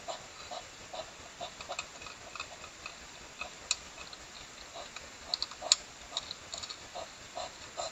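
European hedgehogs feeding at a dish: faint rhythmic huffing and chewing, about two to three soft pulses a second. Two sharp clicks come about three and a half and five and a half seconds in, the second the louder.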